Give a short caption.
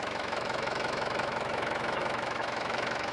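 Mahindra compact tractor's diesel engine running under load while it works the front-end loader, lifting a generator in the bucket.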